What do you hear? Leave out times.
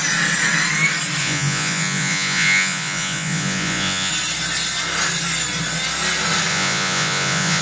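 Bench-mounted circular saw running steadily while ripping a birch log lengthwise. Its whine dips and recovers in pitch again and again as the log is fed through under load.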